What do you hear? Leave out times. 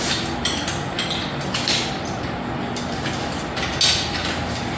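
Hands working on a folding electric bike's handlebar and stem during setup: scattered clicks, light taps and creaks of the parts and their foam packaging, a few sharper clicks among them, over a steady low hum.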